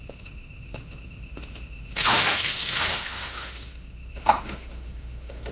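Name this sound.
water splashing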